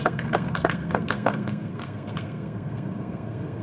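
Scattered applause from a small audience, separate hand claps that thin out and die away about two seconds in, leaving a low steady background noise.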